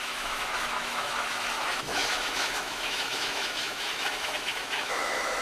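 Hose-type pet grooming dryer blowing air over a cat's coat, a steady rush of air that wavers as the nozzle moves over the fur, then settles about four and a half seconds in with a thin high whine.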